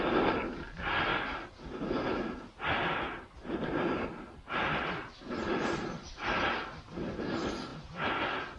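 A person breathing hard and evenly close to the microphone, about one breath a second.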